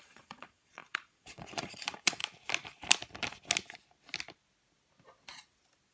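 Plastic toy packaging bag crinkling and crackling as it is handled: a quick run of sharp crackles for about four seconds, then a couple of fainter rustles.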